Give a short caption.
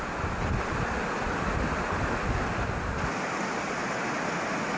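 Steady rushing of a fast-flowing river.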